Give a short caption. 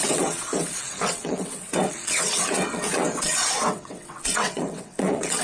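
A spatula scraping and clinking against a metal kadai in irregular strokes as boiled peas are stirred into frying masala, over a faint sizzle.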